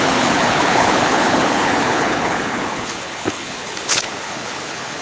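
A broad rushing noise swells and then fades away over the first three seconds, followed by a few short sharp clicks, the loudest about four seconds in, over a low steady hiss.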